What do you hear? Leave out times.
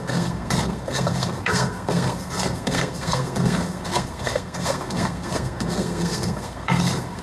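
Wooden spatula stirring and scraping coarse salt around a dry stainless steel pan, as the salt is dry-roasted: a steady gritty rasp of crystals on metal. Now and then the spatula knocks the pan, and the pan rings briefly.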